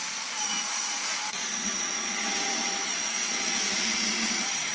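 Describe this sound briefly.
Handheld circular saw ripping lengthwise through a thick live-edge wood slab, its motor running steadily under load.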